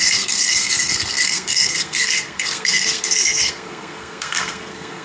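Metal fork stirring a yogurt marinade in a ceramic bowl, scraping and tapping against the bowl in quick irregular strokes. The stirring stops about three and a half seconds in.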